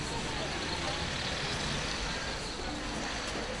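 Street traffic noise: a steady rumble of passing cars, with faint voices in the background.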